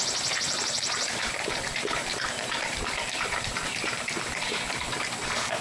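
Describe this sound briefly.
Dog chewing and licking at a plastic soda bottle: irregular clicks and crackles of the plastic.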